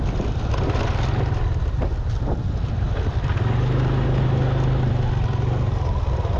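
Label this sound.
road traffic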